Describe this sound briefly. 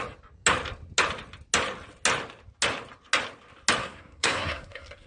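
Hammer striking metal.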